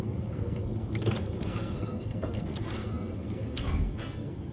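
Steady low rumble of supermarket background noise, with a few short clicks and crinkles from plastic meat packaging being handled. The loudest click comes near the end, as a plastic-wrapped chicken tray is picked up.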